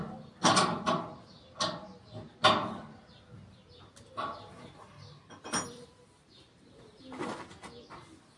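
A series of irregular knocks and metallic clinks from metal parts of a gas cooker being handled and fitted, some ringing briefly.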